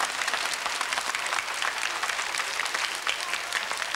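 A large audience of children and adults applauding, a dense patter of many hands clapping that slowly dies down.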